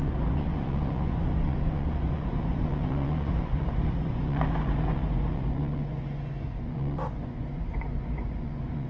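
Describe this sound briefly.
Car driving at speed, heard from a camera mounted outside the car: a steady engine drone and road noise over a heavy low wind rumble on the microphone.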